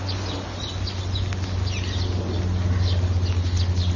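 Birds chirping in short, high calls repeated every fraction of a second, over a steady low rumble.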